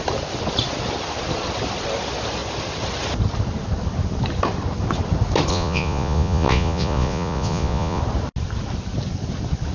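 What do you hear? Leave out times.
Tennis ball being struck by rackets and bouncing on a hard court during rallies.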